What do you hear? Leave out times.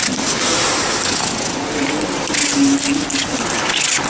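Maine Coon cat purring steadily while being scratched around the head, with scratchy rustling of fur and hand close to the microphone.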